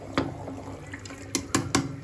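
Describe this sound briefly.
Steel spatula scraping and clinking against the inside of an aluminium pressure cooker as mutton and onions are stirred, with irregular sharp knocks over a steady low hum.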